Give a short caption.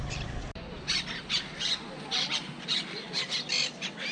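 A flock of monk parakeets squawking and chattering, many short harsh calls overlapping in quick succession.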